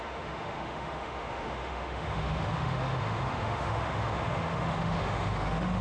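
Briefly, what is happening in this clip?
A pair of KiHa 120 diesel railcars rolling into the platform, the diesel engine sound growing steadily louder as the cars approach and draw alongside.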